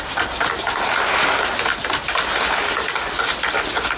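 A stirrer ticking against the side of a plastic beaker as borax powder is stirred into hot water, about three to four light clicks a second.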